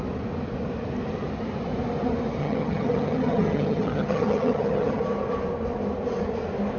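Electric commuter train running, heard from inside the carriage: a steady low rumble with a constant hum.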